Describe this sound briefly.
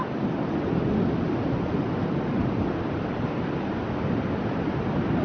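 Ocean surf washing up the beach, a steady rush of breaking waves, with some wind on the microphone.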